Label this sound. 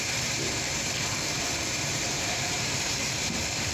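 background hiss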